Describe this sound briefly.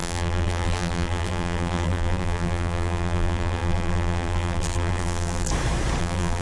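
Peterbilt semi truck's diesel engine running steadily at low speed as the truck creeps forward, heard from inside the cab, with a steady hum above the low engine note.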